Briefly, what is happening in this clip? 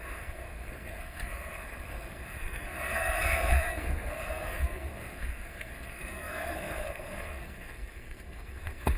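Mountain bike running down a dry dirt singletrack: wind rushing over the bike-mounted camera's microphone and tyres rolling over dirt, broken by sharp knocks and rattles from the bike hitting bumps.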